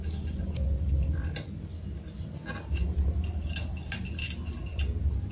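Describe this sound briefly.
A thin metal pick scraping and clicking against a subwoofer's solder-tab terminal strip while a soldering iron is held on the joint, picking out old tinsel wire and solder: scattered light clicks and scratches at an uneven pace, over a low background rumble.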